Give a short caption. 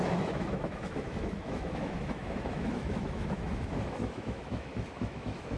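Train of an NRZ class 14A Beyer Garratt steam locomotive.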